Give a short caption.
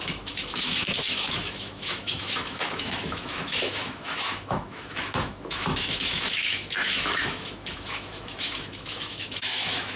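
A puppy playing tug with a rope toy on a laminate floor: irregular scuffling, paws and claws scrabbling and the toy knocking about, in short bursts.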